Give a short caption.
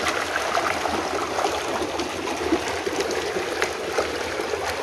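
Small rocky creek babbling and trickling steadily, with a few faint clicks.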